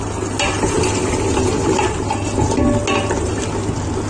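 Beef shank and yogurt masala frying and sizzling in a pressure cooker while being stirred with a spatula, which knocks sharply against the pot about four times.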